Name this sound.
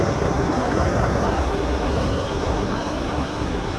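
rushing water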